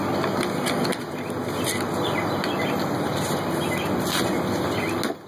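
Steady handling and rustling noise as the U-joint on a Jeep JK Dana 44 front axle shaft is turned and a screwdriver is set against its C-clip, with a few light clicks. Near the end come two sharp metal taps, the screwdriver being struck to knock the C-clip off.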